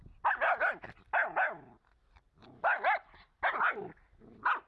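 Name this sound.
dog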